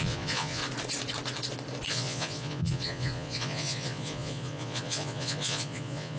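Close-up eating sounds of a man biting and chewing crisp fried fish: irregular small crunches and wet mouth clicks. There is one low thump about two and a half seconds in.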